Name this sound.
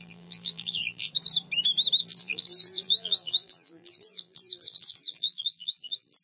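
white-eye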